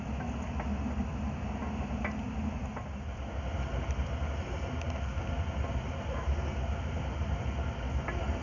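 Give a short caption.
1874-patent Lidgerwood two-cylinder single-drum steam hoist running under steam, its engine and gearing turning over continuously while steam hisses from around the cylinders.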